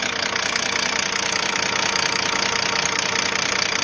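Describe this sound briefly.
Kalmar DCD150-12 container forklift's Volvo Penta diesel engine idling at about 600 rpm.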